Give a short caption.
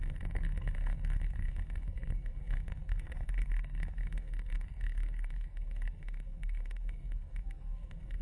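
Cabin noise inside a Ford Windstar minivan driving on a dirt road: a steady low rumble of engine and tyres.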